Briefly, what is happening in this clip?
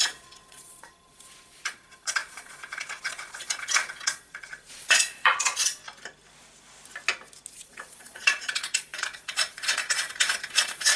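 Metal hand tools clinking and a socket wrench clicking in short bursts as bolts on a motorcycle's right footrest plate are worked loose.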